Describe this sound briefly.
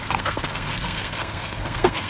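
A spoon stirring thick, cooked semolina pudding (rava kesari) in a nonstick frying pan: faint, soft scraping with three light taps spread through it.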